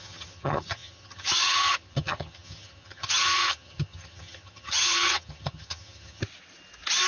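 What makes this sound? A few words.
cordless screwdriver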